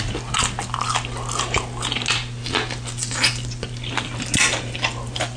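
A person chewing and smacking their lips while eating, with irregular sharp wet clicks. The loudest is a crisp bite about four and a half seconds in, as a pickled pepper is bitten into.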